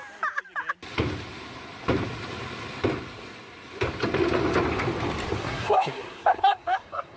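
Water gushing and rushing out of a burst above-ground swimming pool, starting just after half a second in and growing heavier about three and a half seconds in. A person's voice calls out in several short yells near the end.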